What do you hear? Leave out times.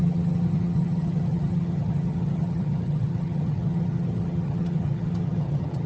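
Combine harvester running steadily under load while harvesting soybeans, heard inside the cab as a deep, even hum.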